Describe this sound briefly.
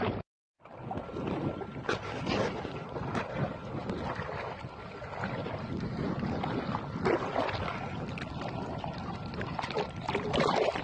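Wind on the microphone over open lake water, with irregular splashes and slaps of water.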